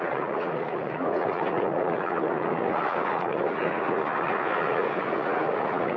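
Steady rush of wind and sea water around a bamboo-outrigger fishing boat at sea, with wind buffeting the microphone.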